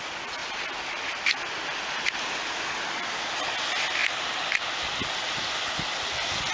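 Steady outdoor rushing hiss, with four short, sharp high clicks scattered through the first five seconds.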